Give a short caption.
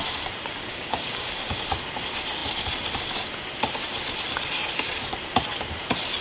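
Pen stylus tapping and stroking on the glass screen of a Wacom Cintiq 27 QHD Touch pen display as brush strokes are painted.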